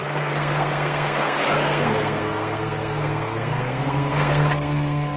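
Ambient soundtrack: a steady low drone under a rushing, surf-like wash of noise. Partway through, higher tones glide upward and settle into a held chord, and the wash fades out near the end.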